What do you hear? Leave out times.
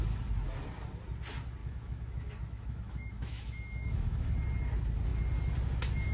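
Dump truck's diesel engine running as it reverses.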